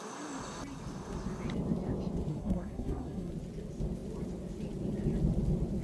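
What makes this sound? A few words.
thunderstorm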